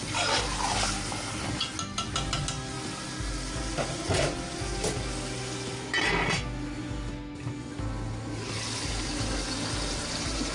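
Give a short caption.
Lamb chops and onions sizzling as they fry in an aluminium pot, with a metal spoon scraping and clinking against the pot as they are stirred.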